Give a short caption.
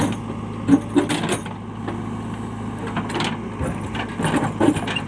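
JCB backhoe loader's diesel engine running steadily while its backhoe bucket digs into rocky soil, with repeated clanks and scrapes of stones against the steel bucket.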